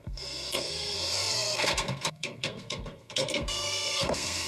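Cordless drill-driver screwing a case fan into a PC case's front panel: the motor whines in several short runs, its pitch gliding as it speeds up and slows under load, with a few sharp clicks between runs.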